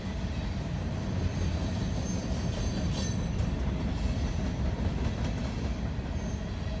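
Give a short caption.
Freight train's covered hopper cars rolling past close by: a steady rumble of steel wheels on the rails, with sharp clanks several times and thin high wheel squeals now and then.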